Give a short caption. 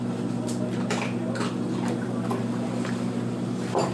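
A kitten scampering and batting a small plastic ball across a tile floor and a rug: light scattered taps and knocks.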